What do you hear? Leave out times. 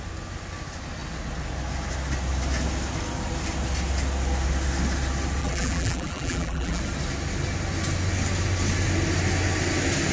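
Plasser & Theurer multiple tie tamper (MTT) track maintenance machine moving off under its own diesel power: a steady low engine drone with wheels rolling on the rails. It grows louder as the machine passes close.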